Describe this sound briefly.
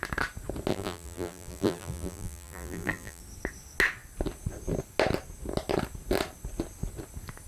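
Close-up biting and chewing of a hard, crunchy white food: irregular crisp crunches.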